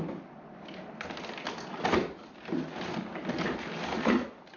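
Cardboard and packaging rustling and knocking in several irregular bursts as boxed mounting hardware (bolts and nuts) is handled and rummaged through inside a cardboard box.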